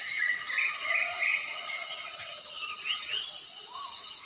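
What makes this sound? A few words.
birds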